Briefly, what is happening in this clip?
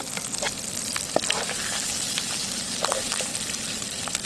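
Whole trout sizzling steadily as it sears in butter in a skillet, with a metal spoon knocking and scraping against the pan a few times while the butter is basted over it.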